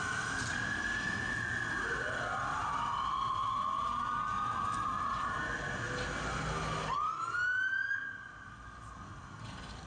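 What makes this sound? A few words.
siren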